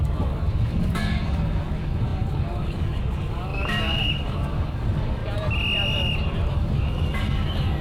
Matsu Pilgrimage Procession, A lot of people, Directing traffic, Whistle sound, Footsteps